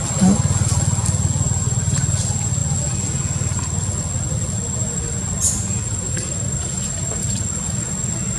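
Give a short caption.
Outdoor background: a steady low rumble under a continuous thin, high-pitched whine.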